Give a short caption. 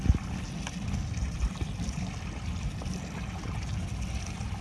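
Steady low rumbling noise of a small boat on open water.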